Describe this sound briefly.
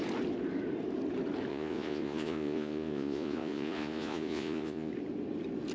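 Loud, steady rushing noise of water and wind.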